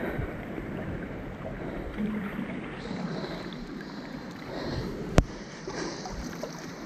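Sea water lapping and sloshing around a camera held at the surface, a steady grainy wash of small waves. A single sharp click a little before five and a half seconds in stands out as the loudest sound.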